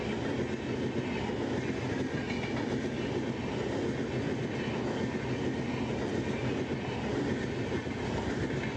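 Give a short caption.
Indian Railways WDG-4 (EMD GT46MAC) diesel locomotive passing at speed.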